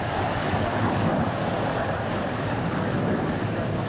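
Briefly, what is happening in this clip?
Saab 35 Draken jet fighter's afterburning turbojet flying overhead: a steady rush of jet-engine noise with a sweeping, phasing tone that shifts as the aircraft moves across the sky.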